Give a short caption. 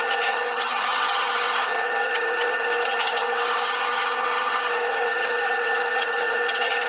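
A handheld power saw runs steadily as it cuts through a pine board.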